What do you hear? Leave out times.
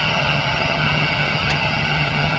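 B-1B Lancer's four General Electric F101 turbofan engines whining over a low rumble as the bomber taxis.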